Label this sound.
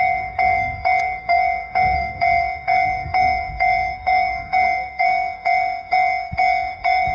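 level crossing alarm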